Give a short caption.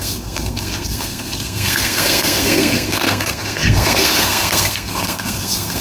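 A wet, muddy leather knee-high boot being gripped and pulled by hand in wet sand: irregular crinkling and rustling of the material.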